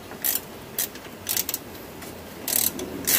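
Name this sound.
ratchet wrench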